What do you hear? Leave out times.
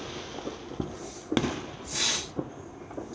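Aerial fireworks going off.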